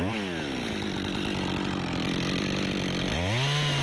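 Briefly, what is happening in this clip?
Two-stroke chainsaw revving up and down in short bursts.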